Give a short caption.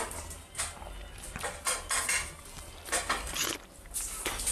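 A person eating rice and fried rohu fish by hand, close to the microphone: irregular chewing and lip-smacking clicks, with fingers working the rice on the plate.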